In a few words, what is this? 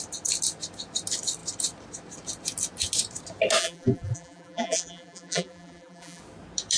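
tool parts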